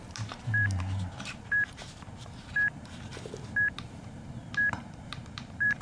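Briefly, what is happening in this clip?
A camcorder beeping.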